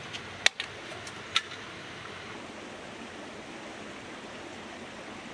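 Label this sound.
water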